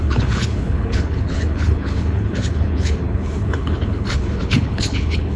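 Watchmaker's hand tools being handled in a plastic carry case with foam inserts: scattered light clicks and taps as pliers are set into their slot and tools are picked out, with a slightly louder knock about four and a half seconds in.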